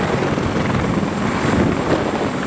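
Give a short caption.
CH-53E Super Stallion helicopters running on the ground, their three turboshaft engines and rotors making a steady loud noise with a high turbine whine. The tone shifts abruptly several times.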